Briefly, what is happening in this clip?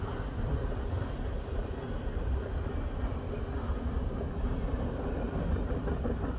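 Freight train of three-bay covered hopper cars rolling past: a steady, loud rumble of steel wheels on rail, with a few sharp clacks over the rail joints.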